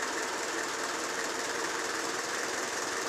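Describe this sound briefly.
Multi-cylinder diesel engine with a mechanical injection pump running steadily at constant speed, restarted after its system was cleaned and reconnected.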